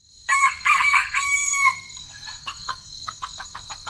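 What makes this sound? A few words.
engine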